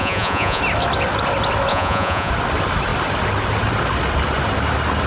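Steady rush of flowing river water. A bird gives a quick series of short, falling chirps in the first second.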